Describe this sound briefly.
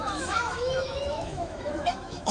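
Young children's voices talking and playing.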